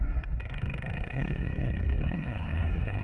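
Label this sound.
bicycle hub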